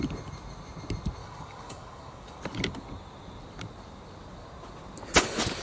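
Scattered clicks and knocks from a rifle and its scope being handled on a padded rest, with one loud sharp clack about five seconds in. Insects whine steadily in the background.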